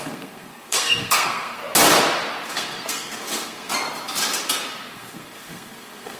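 Metal school locker door slammed shut about one and a half seconds in, the sheet-metal door ringing briefly. Lighter knocks and clicks come before it and after it, from the door and its built-in combination lock being handled.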